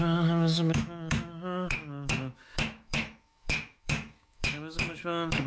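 Hammer blows on a steel Dana 30 differential carrier clamped in a vise: about a dozen sharp metallic strikes, roughly two a second, each ringing briefly, starting about a second in. A sustained tone with a wavering pitch runs underneath, fading out in the middle and returning near the end.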